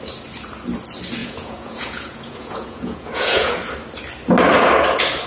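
Soft wet squishing of rice and curry being mixed and scooped by hand from steel plates, with quiet chewing and mouth sounds. A louder short wet noise comes about four and a half seconds in.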